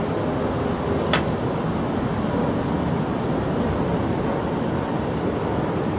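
Steady outdoor background noise, an even rumbling hiss, with one short sharp click about one and a half seconds in.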